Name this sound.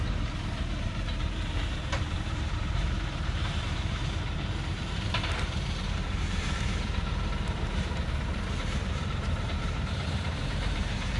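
truck engine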